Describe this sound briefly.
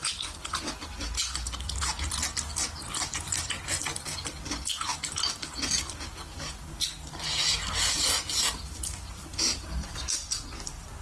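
Close-miked eating sounds: wet chewing and slurping of noodles.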